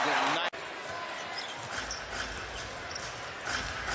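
Arena crowd noise with a basketball being dribbled on the hardwood court. A louder stretch of commentator voice and crowd cuts off suddenly under a second in, giving way to steadier, quieter crowd murmur.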